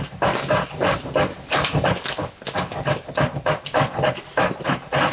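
Quick, rhythmic panting, about four breaths a second.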